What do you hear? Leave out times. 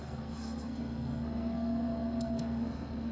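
Computer mouse clicks.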